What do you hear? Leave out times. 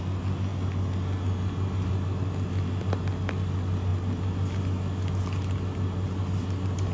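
Steady low hum of kitchen machinery running, with a few faint clicks.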